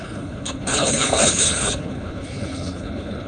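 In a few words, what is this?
writing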